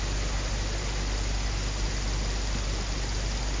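Homemade pulse motor running steadily on battery power: a faint, even hum and hiss with no distinct beat.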